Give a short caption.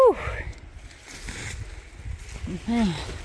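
Hiker walking up a dirt trail: footfalls and low buffeting on the microphone.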